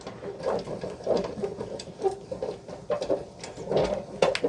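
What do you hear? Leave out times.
Metal crank handle turning a camper's corner stabilizer jack to raise it: a run of rhythmic metallic clicking and scraping.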